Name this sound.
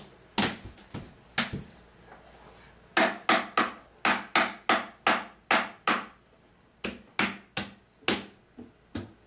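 hand slaps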